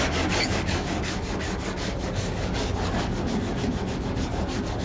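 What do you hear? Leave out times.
A cloth rubbed rapidly back and forth by hand over a car's painted body panel, giving a steady, rhythmic rasping.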